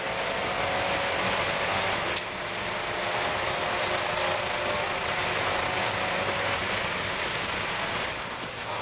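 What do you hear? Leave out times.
Inside the cabin of a Spec Miata race car at racing speed: the four-cylinder engine runs hard under a steady rush of wind and road noise.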